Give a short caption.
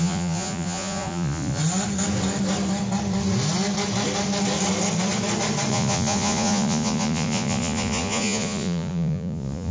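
Car engine revved hard over and over, the revs dropping and climbing back repeatedly.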